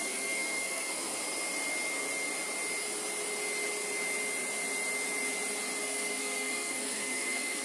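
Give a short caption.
Hoover SteamVac Dual V carpet cleaner running steadily, its suction motor pulling cleaning solution back out of the rug. A steady high whine sits over the rush of air.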